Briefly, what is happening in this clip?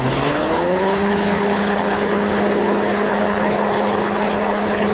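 A light aircraft's piston engine runs steadily.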